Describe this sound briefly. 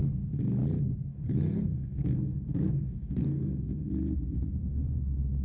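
Can-Am Renegade XMR 1000R ATV's V-twin engine running loud and steady under load through boggy ground, heard up close from the handlebars.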